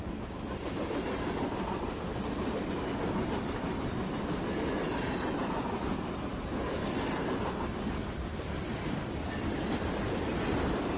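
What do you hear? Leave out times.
Freight train cars rolling past in a steady loud rumble, with wheels clicking over the rail joints.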